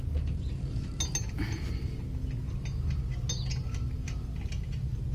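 A handful of light metal clinks from a 1.5-inch wheel adapter being handled and seated over a car's hub studs by hand, over a steady low rumble.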